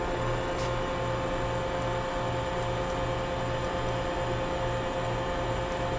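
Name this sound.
machining center spindle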